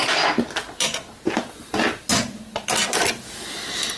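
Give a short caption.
Small steel valve-train parts and tools clinking and clattering as they are picked up and set down on a metal workbench.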